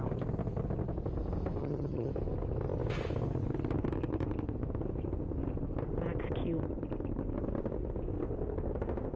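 Falcon 9 first stage in ascent, its nine Merlin 1D engines making a steady low rumble with a crackle of sharp pops. A brief radio call-out on the launch control net, the Max-Q call, cuts in about two-thirds of the way through.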